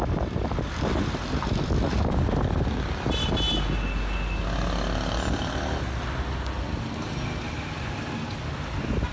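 Storm wind buffeting the microphone in gusts, over road traffic passing, with a brief high-pitched tone about three and a half seconds in.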